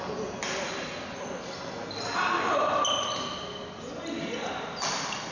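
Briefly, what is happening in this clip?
Badminton doubles rally: a series of sharp racket hits on the shuttlecock and short high squeaks of shoes on the court floor, with voices in the background.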